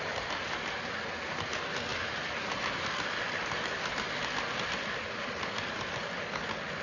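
Lionel O-gauge model train freight cars rolling past on the track: a steady metallic rolling noise from the wheels, with irregular sharp clicks as the trucks pass over the rail joints.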